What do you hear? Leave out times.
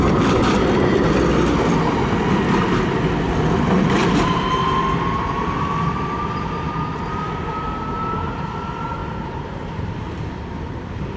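Electric tram passing close by on street track.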